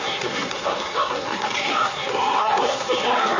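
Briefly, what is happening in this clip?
Several spectators' voices shouting and calling out encouragement over one another, some calls long and drawn out.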